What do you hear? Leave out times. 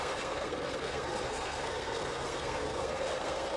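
Airbus AS355F2 Ecureuil 2 twin-engine helicopter with two Allison C20F turboshafts, flying in and descending to land.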